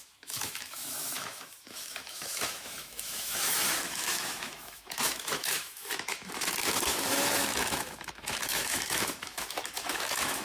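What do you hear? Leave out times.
Plastic pet-food packet crinkling and rustling as it is handled, with many irregular clicks.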